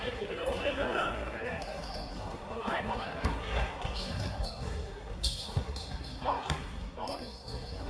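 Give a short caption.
Basketball game play on a hardwood court in a large gym hall: the ball bouncing again and again as it is dribbled, with players calling out to each other throughout.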